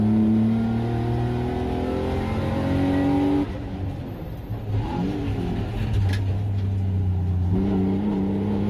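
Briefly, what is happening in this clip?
Race car engine heard from inside the stripped cabin while lapping a circuit. It revs hard and climbs in pitch again and again, with sharp drops between the climbs at gear changes and when lifting off for corners.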